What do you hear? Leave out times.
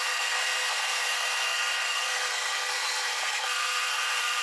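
Boxford metal lathe running under power with its carriage feeding along the leadscrew on temporarily repaired half nuts.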